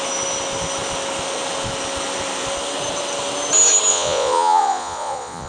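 Bosch electric chainsaw cutting into a deadwood log, its motor running steadily under load. About three and a half seconds in it comes out of the wood, briefly gets louder, then winds down with a falling pitch as the chain coasts to a stop.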